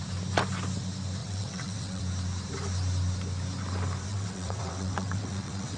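A horse cantering loose on sand footing: scattered soft hoofbeats and a few sharper knocks, the clearest about half a second in and a pair near the end. Under them runs a steady low hum with a faint insect-like hiss.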